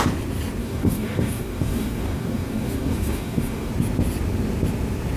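Marker writing on a whiteboard: faint scratching with a scattering of light taps as letters are formed.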